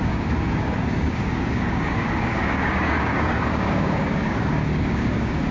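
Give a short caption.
Road traffic on a wet road, with a steady low rumble.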